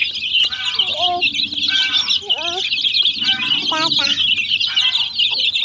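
A large flock of chicks peeping continuously, a dense chorus of short high chirps. Lower, bending calls cut in about once a second.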